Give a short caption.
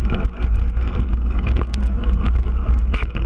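Constant low wind rumble buffeting the microphone of a camera riding on a moving mountain bike, mixed with the rattle and sharp knocks of the bike over a rough dirt trail.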